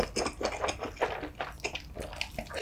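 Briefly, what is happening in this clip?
A person slurping ramen noodles from a spicy kimchi sausage stew in several loud, wet sucking draws.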